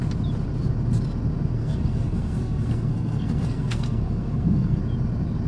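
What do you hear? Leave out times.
Strong gusty wind buffeting the microphone: a steady low rumble throughout, with faint short high chirps now and then.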